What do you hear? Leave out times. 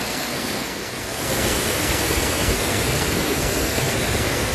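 Strong wind rushing through forest treetops, a steady hiss of tossing leaves.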